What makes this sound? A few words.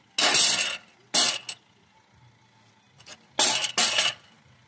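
angle grinder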